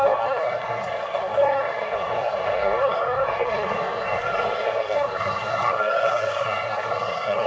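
Civil defense warning siren sounding steadily as a chord of several tones. One pitch slowly dips and climbs back up around the middle.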